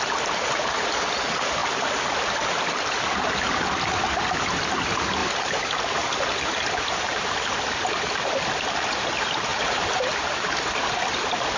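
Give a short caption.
Shallow forest stream running over pebbles and rocks: a steady babbling rush of water with small splashes and trickles.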